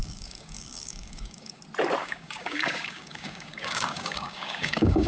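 Water splashing and trickling around a fishing kayak, with several knocks and rustles as the angler moves and handles his gear, a sharp click about four seconds in.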